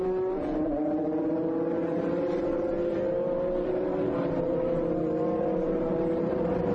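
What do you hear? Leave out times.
Racing engines of a Maserati MC12 and a chasing Ferrari GT car, running hard at high revs. Their pitch slides up and down as they brake, change gear and accelerate through the corners.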